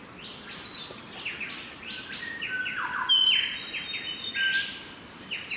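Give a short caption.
Birds chirping and calling nonstop.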